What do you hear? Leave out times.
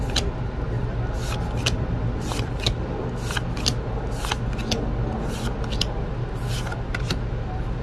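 Magic.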